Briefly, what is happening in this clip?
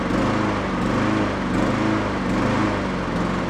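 Honda Harmony 216 lawn mower's small single-cylinder engine running just after starting.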